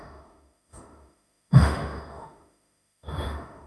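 A man's breath let out in two short sighs, the first about two seconds in and a fainter one near the end, with near silence between.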